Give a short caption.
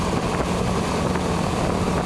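The two radial piston engines of a Douglas DC-3 running as the aircraft taxis in.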